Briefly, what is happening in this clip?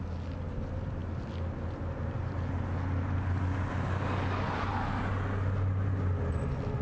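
Steady low rumble of road traffic. Two vehicles pass by, each swelling and fading away.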